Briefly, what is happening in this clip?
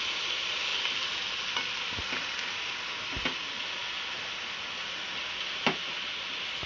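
Cabbage, onion and chicken sizzling steadily as they are stir-fried in oil in a non-stick wok over a high gas flame, with a spatula stirring and now and then knocking sharply against the pan.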